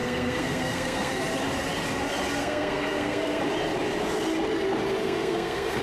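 Tokaido Line electric commuter train running alongside a station platform, its motors whining in tones that climb slowly in pitch over a steady rumble of wheels: the sound of the train pulling away and speeding up.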